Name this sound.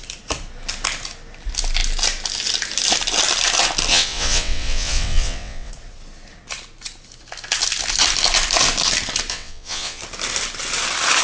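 foil wrapper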